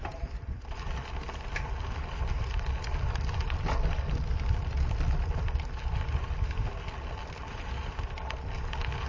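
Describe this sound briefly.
Cyclocross bike being ridden over rough ground: a steady low rumble of tyres and wind on the microphone, with occasional clicks and rattles from the bike.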